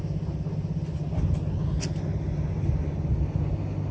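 Steady low mechanical rumble, like a motor running, with a faint click about two seconds in.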